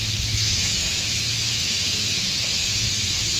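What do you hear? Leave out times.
A huge roosting flock of sparrows chirping all together in the trees, a dense, steady wall of high chatter, with a low hum underneath.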